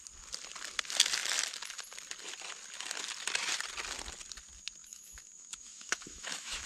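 Dry leaf litter rustling and crackling as gloved hands push through it, in two longer stretches a couple of seconds apart, with scattered small clicks and snaps.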